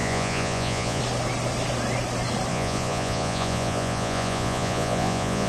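Steady outdoor background noise: an even rushing sound with a constant low hum under it and a few faint, short high chirps.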